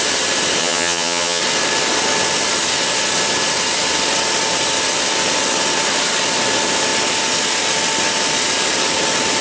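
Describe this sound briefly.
Stainless-steel drum roasting machine running steadily as its rotating drum discharges roasted kernels down the chute into a steel tray: a constant hiss with a faint steady hum.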